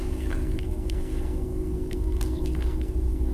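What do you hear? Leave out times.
Close handling noises: small clicks and rustles from hands working a fishing line and a small plastic line tool, over a steady low hum.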